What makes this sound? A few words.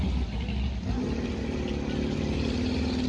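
motorcycle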